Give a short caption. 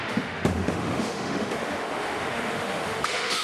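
Skateboard wheels rolling on concrete, with sharp clacks of boards being popped and landing scattered throughout.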